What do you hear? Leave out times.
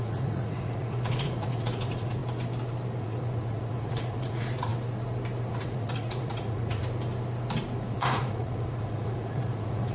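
Typing on a computer keyboard: scattered key clicks over a steady low hum.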